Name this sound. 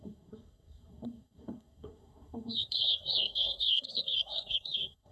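grosbeak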